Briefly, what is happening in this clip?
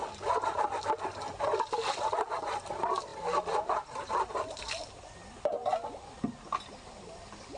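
Tap water running and splashing while cooking pots and utensils are washed, over a low steady hum.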